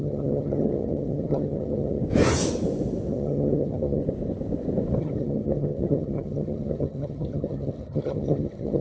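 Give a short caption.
Wind buffeting the microphone on an open bass boat, a low, fluttering rumble.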